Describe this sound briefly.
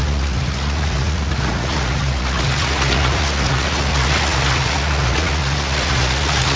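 Steady low drone of ship engines across the water, with the wash of waves and wind on the microphone; the hiss of the wind swells briefly a couple of times.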